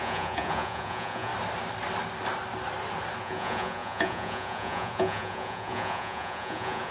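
Chicken in masala sizzling in a pan while a wooden spatula stirs and turns it, with a steady hiss and a few short knocks and scrapes of the spatula against the pan.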